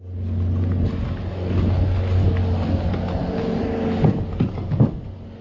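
Steady vehicle engine idling, with two sharp knocks inside the horse trailer about three and a half and four and a half seconds in.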